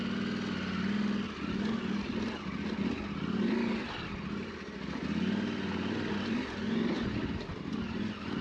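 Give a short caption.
Off-road motorcycle engine working under changing throttle, its pitch rising and falling again and again, on a rocky trail climb.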